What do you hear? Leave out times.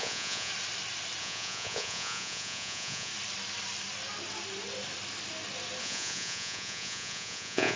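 Drumstick (moringa) leaves going into hot oil with fried onions in a kadhai, sizzling steadily.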